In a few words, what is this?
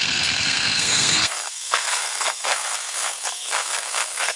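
angle grinder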